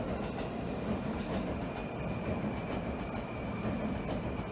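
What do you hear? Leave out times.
Seibu Railway N2000-series electric train running along the platform, its wheels clattering on the rails under a steady high whine.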